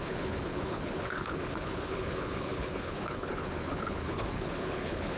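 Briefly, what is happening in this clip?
Audi A4 B5's 1.8-litre 20-valve four-cylinder engine (ADR) idling unevenly with a misfire.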